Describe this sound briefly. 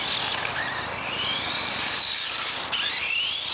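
HPI E10 electric RC car's motor and gears whining.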